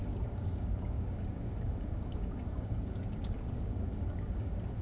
It's a beautiful old brick-built Victorian pumping station on the Kennet and Avon canal just outside Reading. It's roof went into disrepair a few years ago but a new one was put in place with stories of turning it into a canal-side cafe. The door was locked and double bolted, but that didn't last long..Now you can gain access, and this is one of the lovely soundscapes that greets your ears. Sony M10